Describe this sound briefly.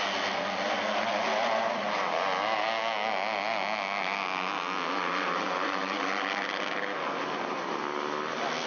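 A pack of 250cc winged micro sprint cars racing on a dirt oval, their small engines buzzing and rising and falling in pitch as they go through the corners.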